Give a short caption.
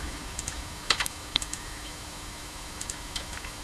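A few faint, scattered computer keyboard and mouse clicks: keyboard shortcuts being pressed and the mouse clicked.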